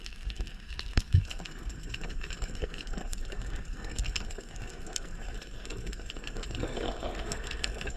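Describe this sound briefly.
Underwater ambience picked up by an action camera.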